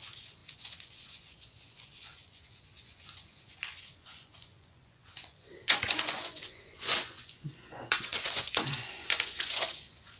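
Diamond painting kit packaging being handled: faint light clicks and rustles at first, then louder crinkling and rustling from about five and a half seconds in.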